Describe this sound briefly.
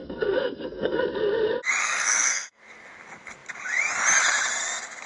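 Lego 4x4 RC rally car's hobby RC motor and plastic gear drivetrain whining at high pitch, rising as it speeds up, in several short runs broken by cuts. One stretch early on is a lower, rougher rumble instead.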